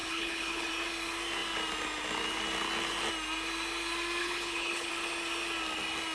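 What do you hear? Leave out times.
Handheld electric hand mixer whipping thick body cream in a plastic tub. The motor runs with a steady whine, and its pitch dips briefly a few times.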